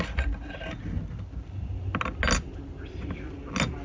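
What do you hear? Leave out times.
Hands handling small objects on a wooden tabletop: scattered light taps, clicks and scrapes.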